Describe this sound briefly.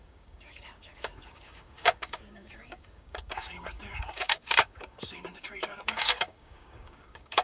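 Hushed whispering inside a hunting blind, broken by several sharp clicks and rattles of handled gear.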